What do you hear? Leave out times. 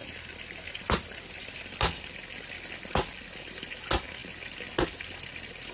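A hand tool chopping in steady strokes.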